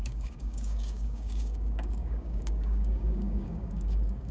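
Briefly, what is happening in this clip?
Wood fire crackling under an earthenware cooking pot in a brick hearth, with scattered small clicks and a couple of sharper knocks.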